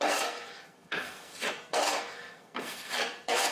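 Metal putty knife scraping 20-minute setting-type joint compound (hot mud) across a drywall patch in about six strokes, each starting sharply and tailing off.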